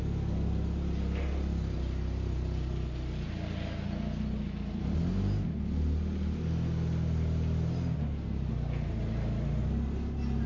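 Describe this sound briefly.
Forklift engine running as the forklift drives up, its pitch rising and falling a little with the throttle, with a few light metallic knocks over it.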